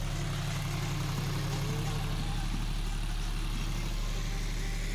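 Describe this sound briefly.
John Deere 40 hp tractor's diesel engine running steadily while pulling a chisel plough through the soil.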